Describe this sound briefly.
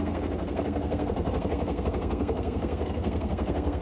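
LG TurboWonder 6.0 kg top-load washer (WT-T7012EN) spinning at speed in a spin-only cycle: a steady motor hum with a fast, continuous rattle as the machine shakes hard enough to seem about to self-destruct.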